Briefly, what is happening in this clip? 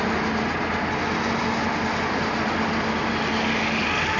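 Diesel-electric locomotive's engine running steadily at close range as the train rolls slowly past.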